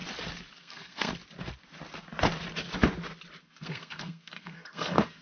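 Mountain bike climbing a wet limestone rock section: tyres scraping and knocking over the loose, rounded stones, with a run of sharp knocks scattered through.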